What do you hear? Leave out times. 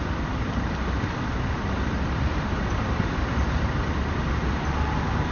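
Steady rumble and hiss of road traffic, with no distinct events standing out.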